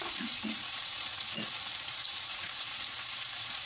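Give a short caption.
Pork pieces and red curry paste sizzling in a nonstick frying pan while a wooden spatula stirs and scrapes through them, with irregular clicks and knocks of the spatula against the pan.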